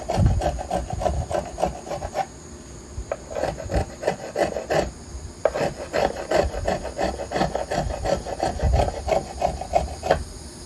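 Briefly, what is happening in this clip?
A small hand tool shaving the arch of a wooden violin plate in quick, short, repeated strokes, with a few brief pauses, as the surface is smoothed down.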